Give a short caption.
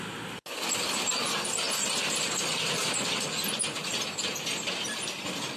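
Indian goods lorries on a rutted dirt road: the engine runs while the loaded body and tailboard fittings rattle and clank.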